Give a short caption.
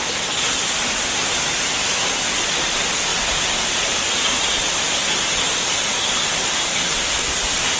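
Steady rushing hiss of a narrow waterfall, about 15 m high, pouring down a rock face into its plunge pool.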